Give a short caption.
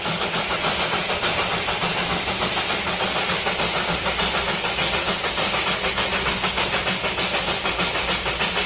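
Darjeeling Himalayan Railway B-class saddle-tank steam locomotive chuffing steadily as it works along the track, its exhaust beats coming in a rapid, even rhythm.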